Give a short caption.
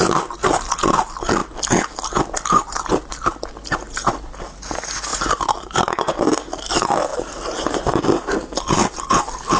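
A person biting and chewing hard pieces of moulded coloured ice, making a dense, continuous run of crunches and cracks.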